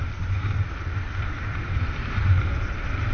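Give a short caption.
Airflow of paraglider flight rushing over the camera microphone.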